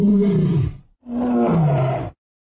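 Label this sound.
tiger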